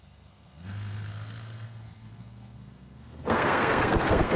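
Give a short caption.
Car noise.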